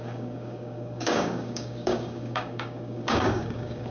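A plastic mold knocking against a wooden cutting board as a block of set agar water jelly is worked loose: four sharp knocks with lighter taps between, the loudest about three seconds in. A steady low hum lies underneath.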